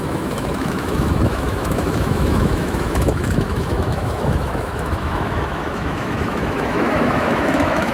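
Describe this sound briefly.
Ride-on scale live-steam 4-6-2 Pacific locomotive and its riding cars running along a miniature railway track, heard from the riding car: a steady rolling rumble of small wheels on rail with scattered clicks and knocks.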